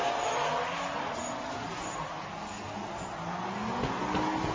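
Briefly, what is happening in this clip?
Two drift cars sliding in tandem, their engines revving up and down as the tyres squeal through the slide.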